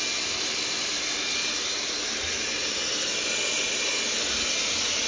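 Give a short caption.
Roborock S6 MaxV robot vacuum running at its 2500 Pa suction setting.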